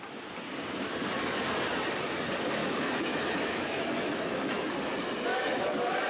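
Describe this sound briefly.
Reading & Northern T1 #2102 steam locomotive sounding its whistle in several blasts.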